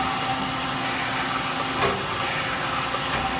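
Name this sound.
machine hum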